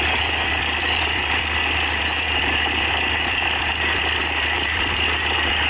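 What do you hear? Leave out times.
Truck-mounted borewell drilling rig running steadily as it drills, its down-the-hole air hammer pounding while compressed air blows water and rock slurry out of the bore.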